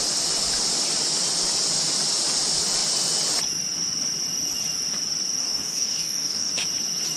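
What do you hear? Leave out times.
Rainforest insects droning steadily, high-pitched and continuous.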